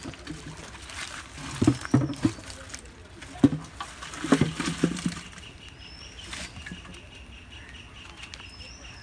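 Irregular knocks and rustling as a cast net full of fish is shaken out into a pot, in clusters during the first half. In the quieter second half a bird gives short high chirps.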